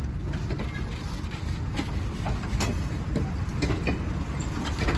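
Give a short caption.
Slow-moving train passing close by: caboose wheels clicking irregularly on the rails over the low, steady drone of a small diesel switcher locomotive.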